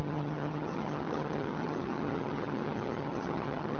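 Steady, fairly loud background noise, an even rushing hiss with no clear rhythm or tone, filling the gap between spoken sentences.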